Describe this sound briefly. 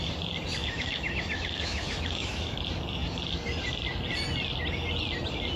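Bush birds calling and chirping.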